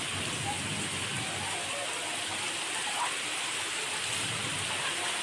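Heavy rain pouring down steadily, a dense even hiss of a downpour with no let-up.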